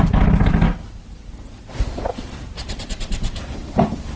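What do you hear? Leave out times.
Handwriting on a board.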